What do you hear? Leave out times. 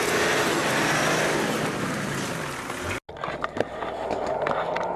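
Off-road 4x4 engine working under load.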